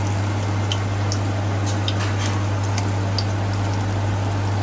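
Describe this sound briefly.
Pakora batter deep-frying in hot oil in a steel pan.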